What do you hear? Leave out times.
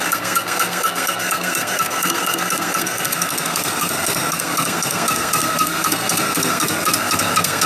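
Metal lathe boring out the bearing bore of a truck differential housing.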